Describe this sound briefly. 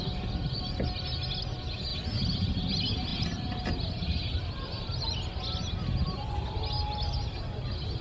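A chorus of many birds chirping and calling at once.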